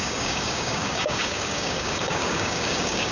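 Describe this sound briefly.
Night crickets trilling steadily, with scattered sharp knocks and clatters of camp gear being handled on a metal table.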